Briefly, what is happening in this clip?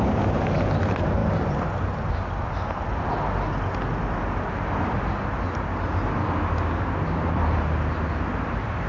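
Outdoor ambience: wind rumbling on the microphone and a few bird chirps.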